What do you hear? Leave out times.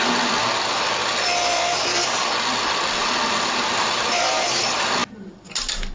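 Table saw running and cutting spline slots through the corners of a mitered black walnut frame in a spline jig, a steady machine sound.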